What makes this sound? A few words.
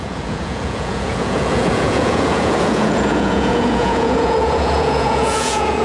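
freight train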